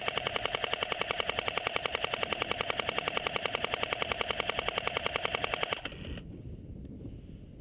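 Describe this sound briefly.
Airsoft gun firing on full auto close to the microphone.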